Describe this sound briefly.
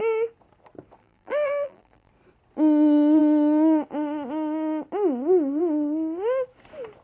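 A child humming a wordless tune in a high voice: long held notes broken by short pauses.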